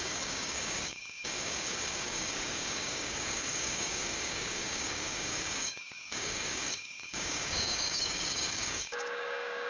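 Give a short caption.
Wood lathe running with a high-pitched motor whine while a hand sands the spinning wooden piece, making a steady hiss.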